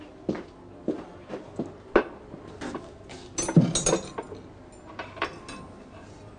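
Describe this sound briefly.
Hard household objects being handled: irregular clinks, taps and knocks.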